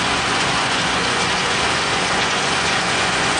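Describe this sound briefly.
Rhaetian Railway rotary snow blower at work on the track: a loud, steady machine drone with engine tones.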